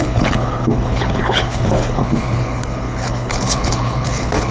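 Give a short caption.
Trading cards and a hard plastic toploader card holder being handled with gloved hands: scattered light clicks, taps and rustles.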